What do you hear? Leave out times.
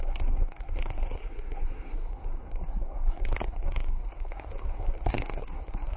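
Road noise heard from inside a car's cabin at motorway speed: a steady low rumble of engine and tyres on a wet surface.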